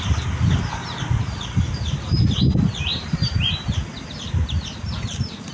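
Newly hatched chicks peeping: many short, high, downward-sliding chirps overlapping, busiest around the middle. Soft low thumps come with them, one louder about two and a half seconds in.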